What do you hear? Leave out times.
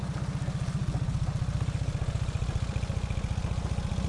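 Vintage Fiat 500's small air-cooled two-cylinder engine running close by with a fast, even low pulse.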